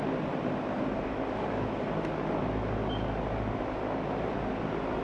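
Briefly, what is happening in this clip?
Claw hammer nailing a blue plastic electrical box onto a wooden wall stud.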